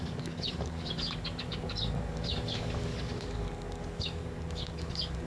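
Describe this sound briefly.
Wood fire burning on a wire grill grate, with faint irregular crackles, and small birds chirping now and then.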